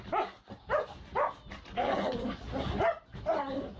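Dog barking in a quick run of short, separate barks while playing in a frenzy.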